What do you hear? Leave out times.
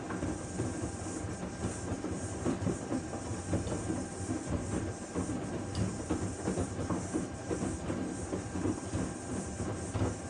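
Panasonic VX6 StainMaster+ front-loading washing machine in its main wash: the drum turns with clothes and water churning and sloshing in an uneven rhythm over a faint steady whine.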